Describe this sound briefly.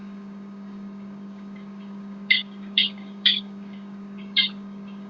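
Steady electrical hum on a phone conference line.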